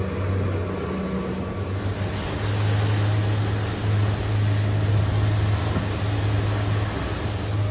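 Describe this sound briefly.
Twin Yamaha 200 outboard motors running at cruising speed as a steady low drone, under the rush of water and spray from the hull and wake in rough chop.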